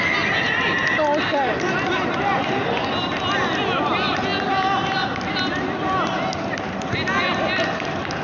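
Overlapping shouts and calls of rugby players on an outdoor pitch, with two louder shouts about one and a half seconds in.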